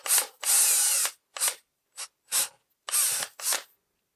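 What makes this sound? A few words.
drill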